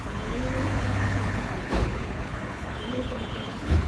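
Steady background noise with faint voices in the background, broken by two dull knocks, one about halfway through and one near the end.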